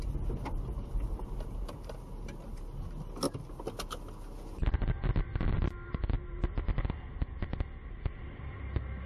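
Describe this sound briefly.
Car driving on the road, heard from inside the cabin: a steady low engine and tyre rumble.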